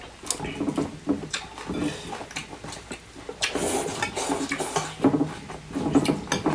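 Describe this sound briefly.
People eating rice-noodle soup: irregular slurps of noodles and broth and chewing, with chopsticks and spoons clicking against glass bowls.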